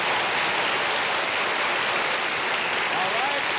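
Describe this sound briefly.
Studio audience applauding a guest's entrance.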